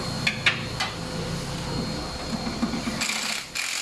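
Socket wrench working a bolt in a car's engine bay: a few sharp metal clicks in the first second, then rapid ratcheting for about a second near the end.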